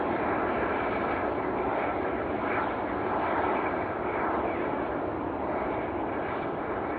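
Boeing 747-400F freighter's four turbofan engines running at taxi power, a steady jet roar with a faint whine; it fades out near the end.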